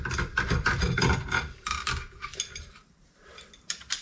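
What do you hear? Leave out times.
Socket ratchet clicking and steel tools clinking as the nut is backed off a threaded-bar bearing press, with the needle roller bearings now drawn fully home in the suspension arm.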